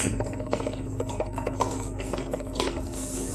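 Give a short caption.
Miniature Australian Shepherd gnawing a breastbone with its back teeth: a fast, uneven run of small crunching clicks of teeth on bone, with a few sharper cracks.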